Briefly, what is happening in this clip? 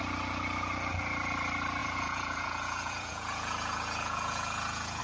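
Husqvarna TF 544 power weeder's single-cylinder air-cooled diesel engine running steadily while the machine tills soil.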